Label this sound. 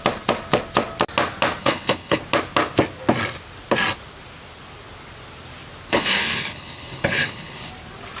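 knife chopping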